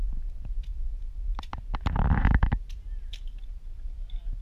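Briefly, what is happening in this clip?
Split wood and bark knocking and scraping as kindling is stacked in a metal fire pit.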